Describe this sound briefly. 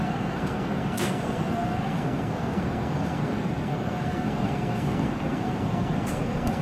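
JR 313 series electric train gathering speed: the motor whine rises in pitch over the steady running noise.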